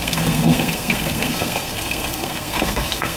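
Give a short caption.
Hot oil sizzling steadily in a frying pan.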